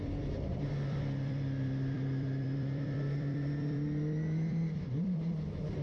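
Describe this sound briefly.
Race car engine heard from on board, running hard on track.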